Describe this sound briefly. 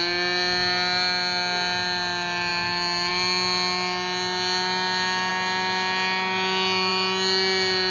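Two-stroke glow engine of an RC aerobatic model plane (OS 55AX on a U Can Do 46) buzzing in flight. Its pitch sags and wavers.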